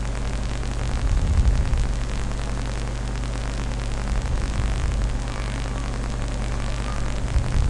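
Steady background hiss with a low electrical hum underneath, wavering slightly in level.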